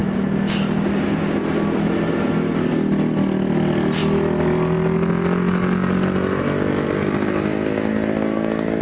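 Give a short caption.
Heavy diesel trucks pulling round a steep hairpin bend, their engines running loud and getting louder as a truck passes close.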